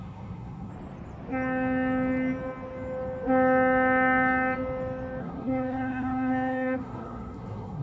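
A demolition site's blasting signal horn sounds three long, steady blasts of about a second each, two seconds apart. The last blast rings on in a fading echo for a second or so.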